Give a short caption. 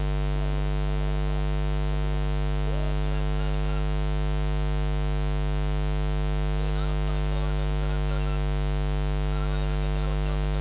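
Loud, steady electrical mains hum: a low buzz with a ladder of overtones, unchanging in level.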